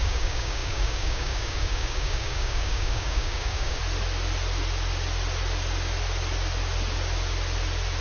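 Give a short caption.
Loud, steady hiss like white noise or static, unchanging throughout, with a low hum underneath.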